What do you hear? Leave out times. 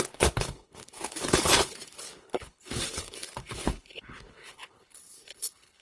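Plastic shrink-wrap being picked open and torn off a cardboard model-kit box.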